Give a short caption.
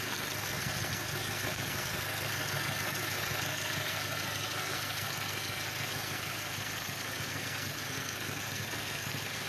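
Fiat 500 Abarth's turbocharged 1.4-litre four-cylinder engine idling steadily.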